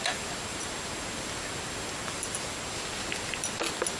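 Sharp light clicks of thin glass tubes tapping together as they are handled: two quick clicks at the start, a few faint ticks, then a louder click near the end, over faint room hiss.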